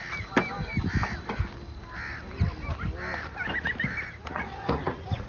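Fowl honking repeatedly, a short call every half second or so, with low thumps in between.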